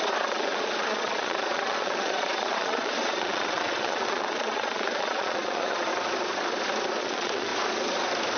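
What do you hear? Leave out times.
Coastguard search-and-rescue helicopter hovering close overhead while winching, a steady, loud rotor and engine din heard from the yacht's deck.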